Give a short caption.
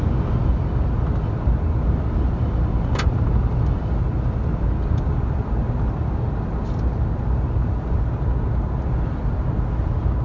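Steady low rumble of a car driving at highway speed, heard inside the cabin: tyre and engine noise with a few faint clicks.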